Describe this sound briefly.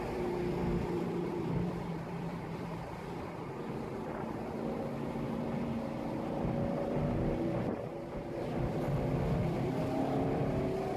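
Dodge Challenger SXT's V6 engine heard from inside the cabin at speed, its pitch easing down.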